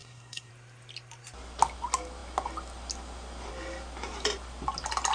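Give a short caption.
Beef bone broth pouring and dripping from a stainless steel mixing bowl into plastic containers, with scattered small clicks and clinks.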